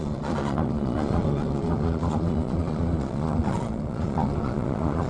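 Steady engine and road rumble inside the cabin of a moving bus, with scattered short rattles and clicks.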